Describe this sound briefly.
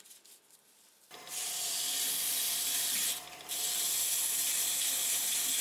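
Atlas 618 lathe motor running with a steady hum while abrasive is held against the spinning metal chuck back plate, giving a rubbing hiss.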